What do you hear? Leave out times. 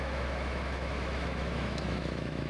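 Concrete mixer truck's diesel engine running steadily as the drum turns and discharges concrete down the chute.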